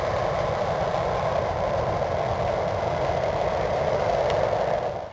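Hot air balloon's propane burner firing in one long blast of about five and a half seconds: a steady, loud rush that starts abruptly and cuts off sharply.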